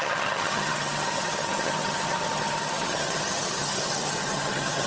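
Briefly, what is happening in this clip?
Benchtop belt sander running steadily while the wooden handle of a meat cleaver is held against the moving belt, sanding it to shape.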